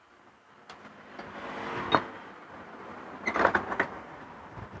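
Clutch housing and rear pulley of a Honda Vario 125 scooter's CVT, with the drive belt, being worked loose and pulled off the shaft. A rubbing noise builds up to a sharp metal clink about two seconds in, then a quick cluster of clinks and knocks follows about three and a half seconds in.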